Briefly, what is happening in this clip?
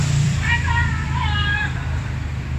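Low engine drone of a passing road vehicle.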